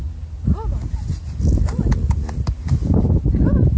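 Wind buffeting the microphone as a steady low rumble, with two short calls that rise and fall in pitch, one about a second in and one near the end, and a few light clicks between them.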